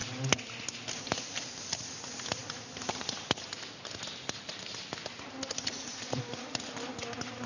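Water dripping close by from a cave roof: irregular sharp drips falling singly. Behind them there is a low buzzing of insects.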